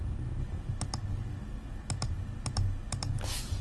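Computer mouse button clicking about six times, each click a quick press-and-release pair of ticks, as keys are pressed on an on-screen calculator.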